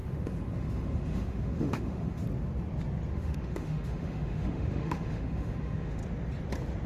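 Tennis ball struck by racquets and bouncing on a hard court during a baseline rally: sharp pops about every one to two seconds, the racquet hits loudest, over a steady low rumble.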